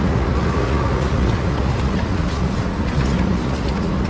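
Urban street noise: a steady low mechanical hum, like a running engine or machinery, over a general background wash, with a few faint clicks.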